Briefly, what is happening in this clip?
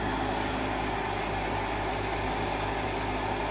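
Fiat 480 tractor's diesel engine running steadily while driving a wheat thresher.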